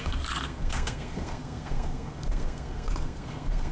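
Computer keyboard typing and clicking: a quick run of keystrokes at the start, then a few single, irregular clicks.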